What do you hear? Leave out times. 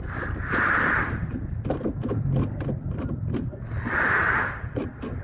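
Drill press keyed chuck being worked by hand to clamp a twist drill bit.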